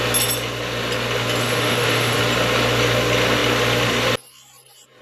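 Bench grinder running steadily with its worn abrasive wheel grinding the edges of small cut steel pieces. The sound cuts out for about a second near the end, then comes back the same.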